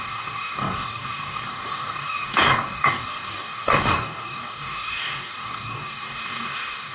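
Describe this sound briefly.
Yeast-dough bishi frying in hot oil in a pan: a steady sizzle, broken by about four sharp clicks.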